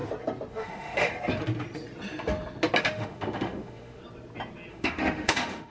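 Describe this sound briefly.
Metal pots and pans and a glass baking dish clattering and clinking against each other as they are shifted about in a kitchen cabinet and the glass dish is pulled out, in several bursts of knocks.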